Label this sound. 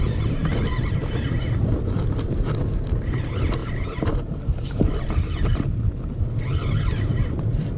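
fishing reel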